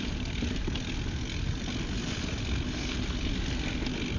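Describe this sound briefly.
Mountain bike riding downhill on leaf-covered dirt singletrack, with wind rushing over the microphone, tyres rolling through dry leaves and dirt, and scattered rattles and knocks from the bike over bumps.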